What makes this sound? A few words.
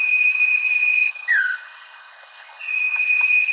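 bird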